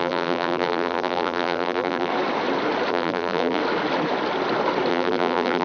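Steady rushing of running water, like a stream, holding at an even level.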